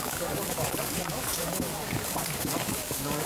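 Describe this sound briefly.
Footsteps of several hikers on a stony trail, with irregular clicks and knocks of walking sticks and trekking poles striking the rocks.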